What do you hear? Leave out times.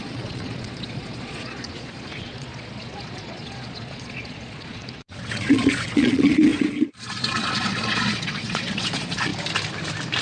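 Birds chirping over steady outdoor background noise.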